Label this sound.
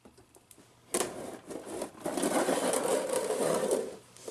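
cordless drill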